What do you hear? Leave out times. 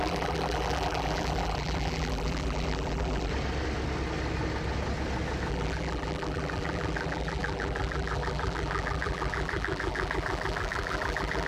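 Diesel tractor engines chugging steadily as tractors drive past one after another, among them an old Pionier tractor.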